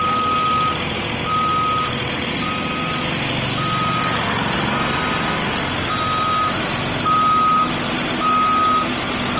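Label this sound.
reversing alarm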